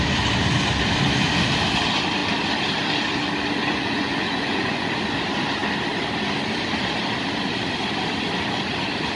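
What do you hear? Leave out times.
Freight train cars rolling past.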